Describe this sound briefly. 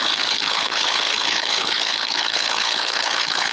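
Ryobi P235 18V 1/4-inch impact driver hammering steadily under heavy load as it drives an 8-inch Timberlok screw into a wooden telephone pole.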